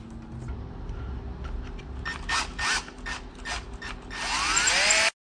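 A few short sharp noises, then a cordless drill spins up with a rising whine and bites into the aluminum engine block through a steel drilling guide, drilling out the old timing-chain guide pivot-pin hole. The sound cuts off suddenly.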